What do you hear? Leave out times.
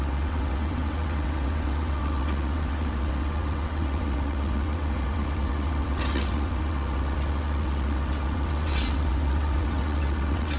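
A John Deere backhoe loader's diesel engine running steadily at idle.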